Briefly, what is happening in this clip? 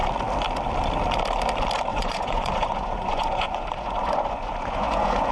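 Propain Tyee downhill mountain bike riding fast down a dirt trail: a steady rush of wind over the microphone and tyre rumble, with many short rattles and clicks from the bike over rough ground.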